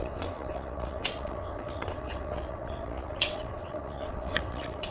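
Scattered faint, sticky clicks and squishes of fingers tearing apart a piece of glazed grilled chicken, over a steady faint background hum.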